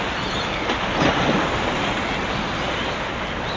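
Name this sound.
waves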